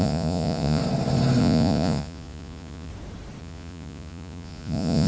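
A man snoring: one low-pitched snore lasting about two and a half seconds, a pause of nearly three seconds, then the next snore starting near the end.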